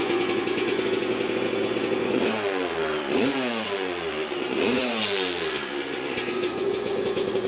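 Suzuki RM250 two-stroke single-cylinder engine running at a fast idle, then its revs sag and rise again three times, a second or so apart at first and once more near the end. The revs climb as the handlebars are turned, the throttle cable, run along the left of the frame, pulling tight and opening the throttle.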